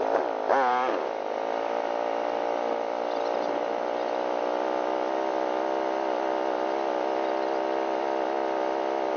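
An engine running steadily at idle, its pitch held constant.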